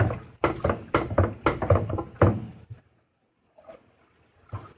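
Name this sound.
spoon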